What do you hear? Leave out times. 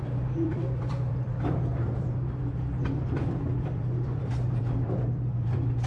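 Miniature park train running steadily: a constant low engine drone with scattered sharp clicks and knocks from the cars rolling over the track.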